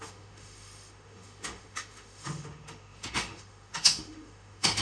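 Kitchen utensil clatter: a metal kadhai and other utensils knocked and set down on the stove and counter, a series of sharp clinks and knocks, loudest near the end, over a steady low hum.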